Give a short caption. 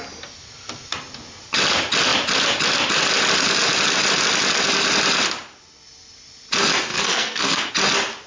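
Pneumatic impact wrench hammering on a bolt in a leaf-spring pack.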